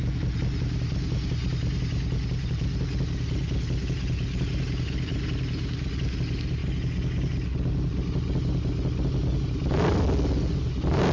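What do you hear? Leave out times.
Harley-Davidson V-Rod's liquid-cooled V-twin running through a 2-into-1 exhaust: it idles steadily.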